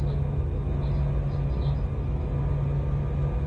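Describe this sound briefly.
Electric locomotive running alone, heard from its cab: a steady low rumble with a hum that swells and fades in a slow regular beat, and faint high ticks now and then.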